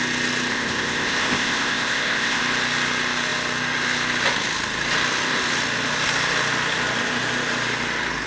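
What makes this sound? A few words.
snowblower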